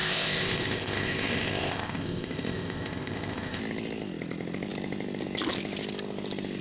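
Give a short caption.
Stihl MS 200T top-handle two-stroke chainsaw cutting pine branches, revved in short bursts with the engine pitch rising and falling on each squeeze of the throttle.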